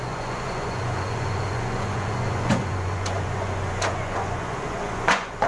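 Pandesal dough being rolled into logs by hand on a stainless-steel table: about six sharp slaps and thumps of dough and palms on the steel, the loudest near the end, over a steady low hum.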